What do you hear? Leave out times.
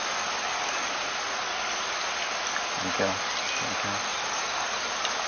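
Insects buzzing in one steady, high-pitched drone.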